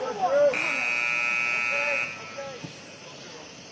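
A buzzer sounds once, about half a second in: a steady, high, single tone lasting about a second and a half, then cutting off sharply. Players' shouts come just before it.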